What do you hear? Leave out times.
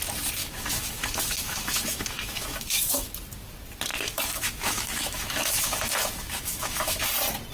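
Moulded blocks of dyed gym chalk being snapped and crushed by hand.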